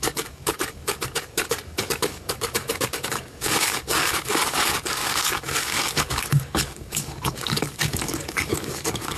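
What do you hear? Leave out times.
Slime being stretched, kneaded and pressed by hand, giving dense, rapid sticky clicks and crackles.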